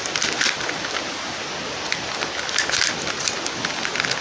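Plastic clicks of a 3x3 Rubik's cube as its layers are turned by hand: a few scattered clicks, with a quick cluster about three seconds in.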